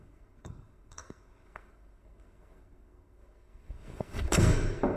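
A Srixon ZX hybrid striking a golf ball off a hitting mat about four and a half seconds in: one sharp, loud impact with a short tail. A few faint clicks and clinks come before it.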